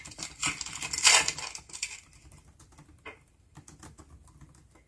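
A foil trading-card pack being torn open and the cards handled: crinkling and tearing over the first two seconds, then a few faint clicks and rustles.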